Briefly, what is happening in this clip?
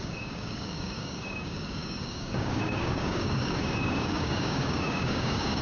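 Loud chorus of jungle insects.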